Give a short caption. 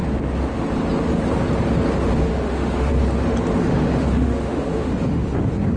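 Tour boat's engine running steadily under wind on the microphone and water rushing past the hull.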